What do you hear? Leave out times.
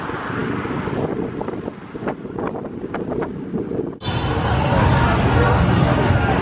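Wind rushing over the microphone, mixed with road and engine noise, while riding through city traffic in a small open vehicle.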